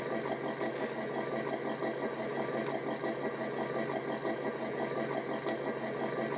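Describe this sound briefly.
A Tamiya multi-function control unit in an RC Toyota Tundra High Lift, playing simulated truck sounds through its speaker.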